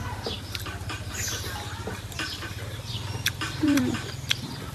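Eating sounds: chopsticks clicking against a metal wok and a plastic bowl, with scattered sharp ticks and chewing, over a faint steady low hum. About four seconds in comes one short falling hum from a voice.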